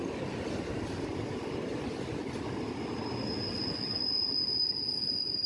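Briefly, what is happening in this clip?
Container freight train's wagons rolling past at close range, a steady rumble of wheels on rail.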